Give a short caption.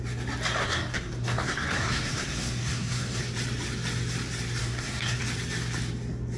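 A lidded container of coon-striped shrimp in rock salt, cure and distilled water being shaken by hand to mix and activate the cure and dye.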